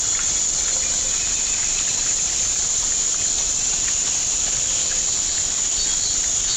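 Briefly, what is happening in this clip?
Steady high-pitched insect chorus of cicadas or crickets in tropical forest.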